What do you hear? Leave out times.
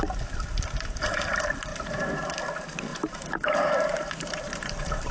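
Muffled water sounds picked up by a camera held underwater while snorkeling: irregular sloshing and gurgling.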